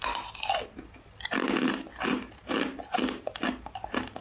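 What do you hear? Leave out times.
Hard clear ice cubes being bitten and chewed close to the microphone: rapid runs of loud, sharp crunches and cracks, pausing briefly now and then before the chewing picks up again.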